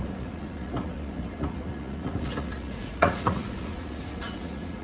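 A few light taps, then one sharp clink of a utensil against a dish about three seconds in, followed by a smaller one, over a steady low hum.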